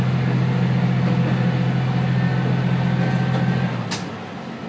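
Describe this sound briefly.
Diesel railcar (JR West KiHa 120) running along the line, its engine and drive giving a steady low hum.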